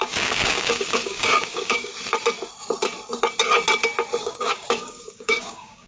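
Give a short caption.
Chopped onions and green chillies sizzling in hot oil in a metal pot, stirred with a slotted metal spatula that scrapes and clicks against the pot.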